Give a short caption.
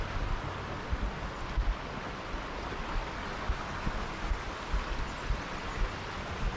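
Creek water rushing steadily, with irregular low thumps.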